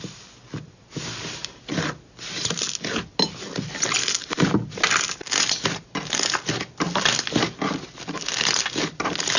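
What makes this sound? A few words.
slime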